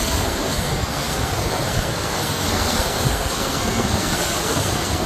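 Wind buffeting the microphone: a steady rushing noise with a heavy, fluttering low rumble.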